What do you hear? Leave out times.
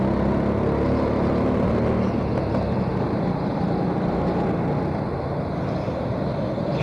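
Go-kart engine running hard close up, its pitch rising and falling as the kart accelerates and lifts through the corners.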